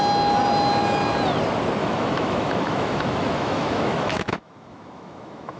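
Jet aircraft passing, a loud roar with a high engine whine that slides down in pitch about a second in. The roar cuts off suddenly near the end, leaving a faint hiss with a few light clicks.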